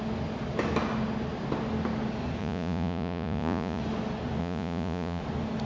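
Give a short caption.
Water poured into a laser welder chiller's cooling-water tank, running and splashing onto the coiled metal pipe inside. Underneath is a steady machine hum, and a few sharp knocks come through along the way.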